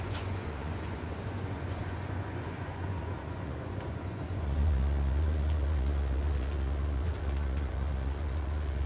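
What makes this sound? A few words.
train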